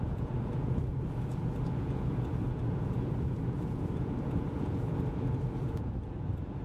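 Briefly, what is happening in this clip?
Steady road noise of a car driving on dry pavement, tyre and engine hum heard from inside the cabin.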